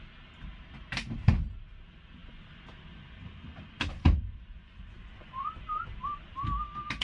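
Someone whistles a short phrase of a few quick rising notes and then a held, wavering note, near the end. It sits over a steady hiss, with a few sharp clicks and knocks in pairs, the loudest of them just after the whistle.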